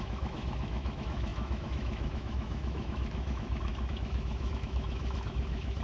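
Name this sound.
engine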